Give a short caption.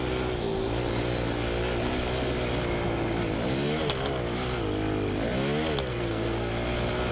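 Kawasaki KLX110's small four-stroke single-cylinder engine running hard under a rider.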